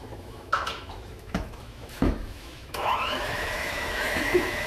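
A few short knocks, then about three seconds in an electric hand mixer starts up, its whine rising briefly as it spins up, and keeps running steadily, beating cake batter in a bowl.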